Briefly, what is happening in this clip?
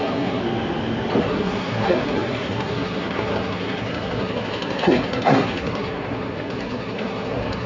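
Yellow electric multiple-unit train pulling away and running off into the distance, its rumble fading steadily.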